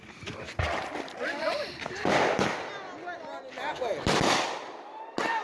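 Fireworks going off: several sharp bangs and crackling pops at uneven intervals, the loudest a close pair about four seconds in.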